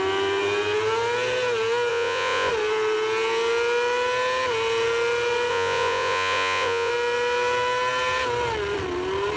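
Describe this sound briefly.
Moto2 racing motorcycle's Honda 600 cc four-cylinder engine at full throttle, heard from the onboard camera with wind rush.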